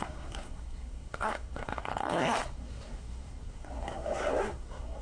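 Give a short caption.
Makeup packaging handled for ASMR. A small plastic compact gives three sharp clicks.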